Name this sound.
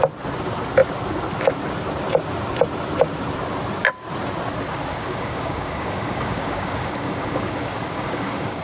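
cleaver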